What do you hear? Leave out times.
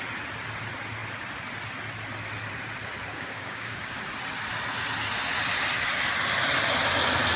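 Steady rain falling on a wet street, an even hiss throughout.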